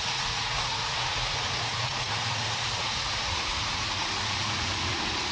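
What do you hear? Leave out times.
Flour-coated chicken pieces deep-frying in hot oil in a wide steel wok: a loud, steady sizzle, with a low steady hum underneath.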